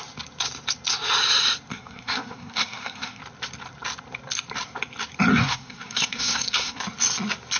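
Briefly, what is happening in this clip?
A person eating Jjapaghetti noodles close to the microphone.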